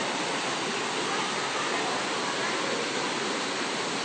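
Steady rush of running water in a stingray touch pool.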